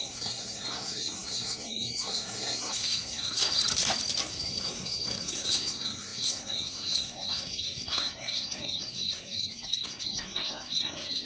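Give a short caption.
Crickets chirping in a steady, rapidly pulsing high trill.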